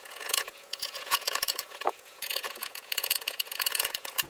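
Small hand screwdriver driving pointed self-tapping screws into a cassette deck's casing: a string of irregular small clicks and ticks as the screws are turned in.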